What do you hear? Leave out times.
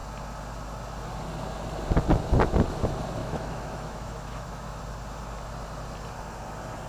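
A 2004 Carrier 3-ton heat pump's outdoor unit running in heating mode, its Copeland compressor and fan giving a steady hum.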